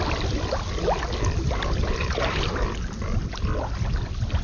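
Shallow water splashing and trickling in many small, irregular splashes and drips, over a steady low rumble.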